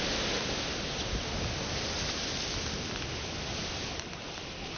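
Steady roar of ocean surf, with wind rumbling on the microphone.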